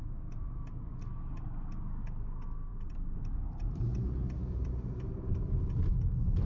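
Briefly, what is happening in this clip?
Cabin sound of a 2022 Honda Accord Sport 1.5T driving.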